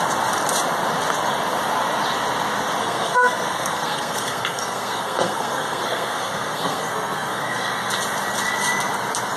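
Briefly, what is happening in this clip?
Steady background traffic noise from a street below.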